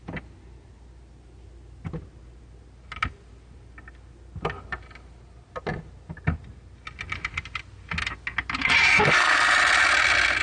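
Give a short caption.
Small clicks and taps of a 1/24-scale diecast Honda Civic Type R model being handled, its plastic and metal parts snapping.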